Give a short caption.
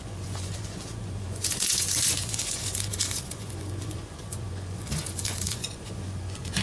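Crisp fried pastry wrapper of a chicken roll crackling and tearing as it is broken open by hand.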